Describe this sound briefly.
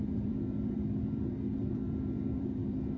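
Steady drone of an Airbus A330's Rolls-Royce Trent 700 turbofan engines in flight, heard inside the cabin beside the wing, with a strong low hum and a faint higher steady tone above it.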